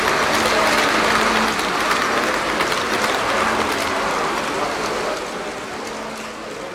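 H0-scale model passenger train running past on the layout: a steady clattering rumble of the coaches' wheels on the track, dying away as the last coach passes about four and a half seconds in.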